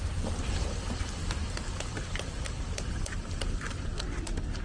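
Fry bread frying in hot oil in a pot over a wood fire: sharp, irregular crackling pops, most of them from about one and a half seconds in, over a low rumble.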